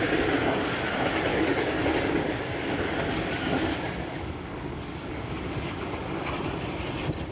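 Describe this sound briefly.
Pakistan Railways GEU-20 diesel-electric locomotive passing at speed with an express passenger train. Its engine rumble builds as it approaches.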